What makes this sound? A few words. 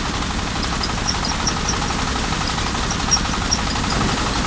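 rice thresher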